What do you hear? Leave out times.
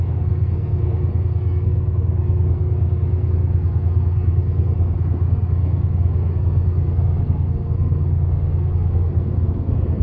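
Diesel multiple unit engines idling in a station.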